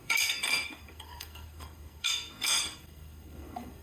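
Large steel spanner clinking against a rear main seal installer tool as it is turned to screw the tool down and press a new crankshaft rear main seal into the engine. There are two pairs of sharp metallic clinks, each pair about half a second apart: one near the start and one about two seconds in.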